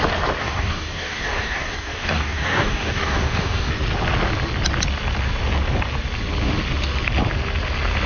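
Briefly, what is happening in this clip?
Wind buffeting a camera microphone during an off-road ride: a continuous low rumble, with scattered knocks and rattles from the bumpy trail.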